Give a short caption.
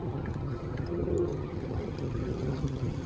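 Distant engine drone over a low outdoor rumble.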